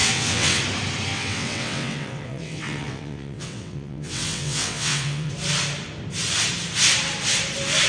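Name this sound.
broom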